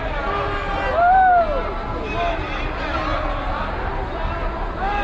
Zhong Xiao West Road, Taipei City - No-nuke Movement
No-nuke Movement occupy Zhong Xiao W. Rd.
Sony PCM D50+ Soundman OKM II
27 April, ~16:00